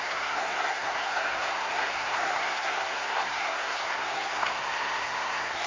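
Steady rush of shallow water flowing past a concrete channel, with a few faint high chirps over it.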